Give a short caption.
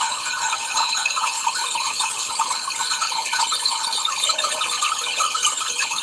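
A moving flock of sheep and goats, many neck bells clanking and jangling at once, with bleating among them.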